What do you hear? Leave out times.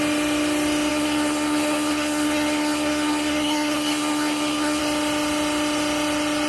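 Hydraulic power unit of a vertical clothing baler running with a steady hum while the press plate compresses the bale.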